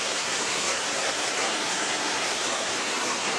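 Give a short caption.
Floodwater of the River Katonga rushing in a fast, turbulent torrent: a steady, unbroken rush of water with no let-up.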